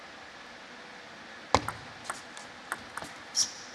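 Table tennis ball being played in a short rally: a sharp, loud crack of the serve about two seconds in, then a few lighter clicks of ball on racket and table, the last with a short high squeak.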